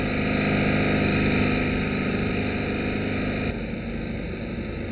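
Steady low mechanical hum over background noise, like an engine or motor running. It drops a little in level at an abrupt change about three and a half seconds in.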